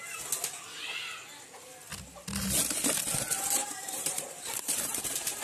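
Domestic pigeons cooing, loudest with a low coo about two seconds in, among scattered knocks and rustles.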